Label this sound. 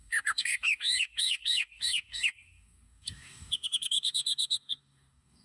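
songbird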